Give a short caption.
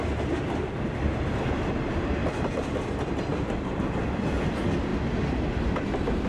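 Freight train cars rolling past close by: steady wheel and rail noise with scattered clicks of wheels over the rail joints.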